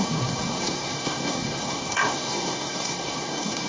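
Egg frying in an F4 Blue Diamond frying pan: a steady low sizzle with scattered small crackles. About two seconds in there is one sharp, ringing metallic clink of the stainless spatula against the pan.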